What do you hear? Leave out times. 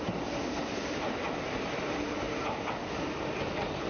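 Kintetsu 1259 series and 2410 series electric trains pulling out of a station and passing close by: a rising whine as they accelerate over the rumble and clack of wheels on rail joints, easing off as the last car goes by.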